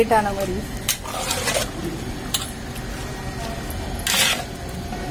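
A metal ladle stirring wet marinated chicken in a large metal pot. It makes several separate scrapes and clinks against the pot, and the loudest scrape comes near the end.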